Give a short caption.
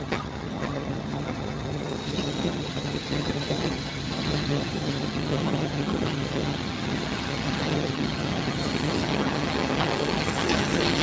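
ÖBB passenger train running at speed, heard from an open coach window: rolling noise with scattered knocks from the wheels on the track.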